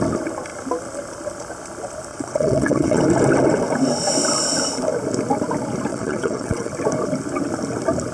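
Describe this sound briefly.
Underwater sound of a scuba diver breathing.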